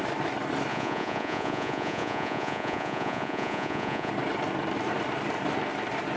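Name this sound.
vibrating table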